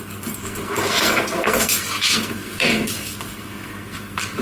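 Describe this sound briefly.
Plastic cable drag chain and wiring loom being handled.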